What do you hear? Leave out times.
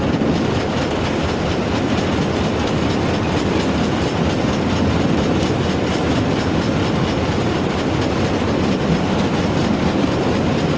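Czech steam locomotive 423.0145 running along the line, heard from inside its cab: a steady, loud mix of engine and wheel-on-rail noise.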